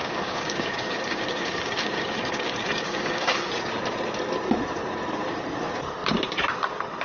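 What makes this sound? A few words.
salad spinner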